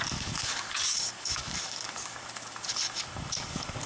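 Soft rustling and clicking of picture-book pages being handled, with small knocks from movement and one short high squeak about one and a half seconds in.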